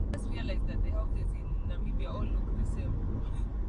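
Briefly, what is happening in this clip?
Moving car's cabin with a steady low road-and-engine rumble, and people talking quietly in the background.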